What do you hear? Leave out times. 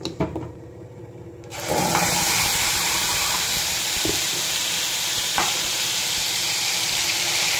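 A wet paste tipped into hot oil in a steel kadai.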